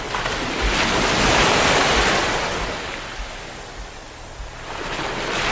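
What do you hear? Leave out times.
Wind rushing over the microphone, swelling and easing in several gusts with a low buffeting rumble.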